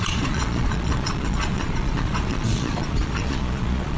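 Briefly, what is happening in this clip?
Close-miked chewing and biting of spicy sea snail meat: irregular wet mouth clicks and smacks over a steady low hum.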